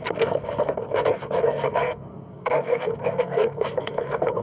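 Scratchy rubbing and scraping: a dense run of short rasping scrapes, with a brief break a little over two seconds in.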